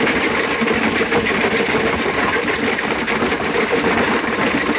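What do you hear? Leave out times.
Metso GP100 cone crusher running under load, crushing rock delivered by its feed conveyor.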